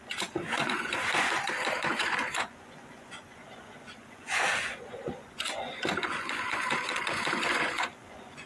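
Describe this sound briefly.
Brass strike train of a Waterbury ship's bell clock movement running in three short bursts of rapid clicking, with single clicks between, as the rack is worked by hand. The lift and rack springs are broken and missing, so the strike is not working well.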